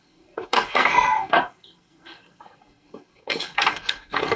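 Metal kitchen tongs clattering and scraping against an aluminium tray and a dish while petai pods are picked up and dropped into boiling water. The clatter comes in two short bursts, about half a second in and again near the end.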